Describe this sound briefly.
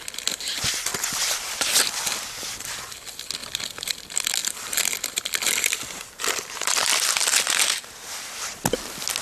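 Crinkling and rustling of plastic packaging and nylon gear bags being handled as cooking gear and food are set out, in irregular bursts.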